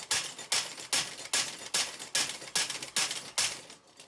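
Wooden-framed DaVinci cam power hammer running empty, its steel striker hitting the bowl-shaped dishing die about two and a half times a second. The blows stop near the end, with one last blow just before it ends.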